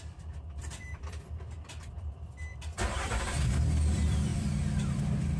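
Truck engine starting about two and a half seconds in, surging briefly, then settling into a steady idle.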